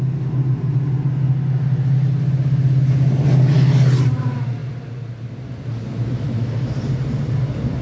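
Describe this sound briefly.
Road traffic.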